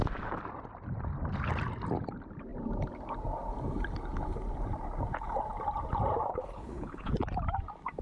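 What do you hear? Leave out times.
Lake water heard through an action camera held underwater.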